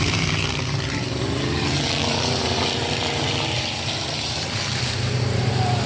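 Engines of full-size demolition derby pickup trucks running hard, with a steady low rumble; one engine revs up about a second in and holds.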